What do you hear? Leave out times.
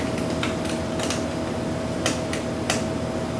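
Scattered small metallic clicks and taps from a CPU socket's load plate and retention lever being handled and closed down over the processor.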